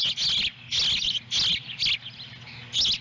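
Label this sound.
osprey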